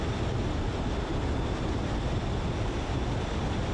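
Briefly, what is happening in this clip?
Steady road noise of a car being driven: tyre rumble and engine hum.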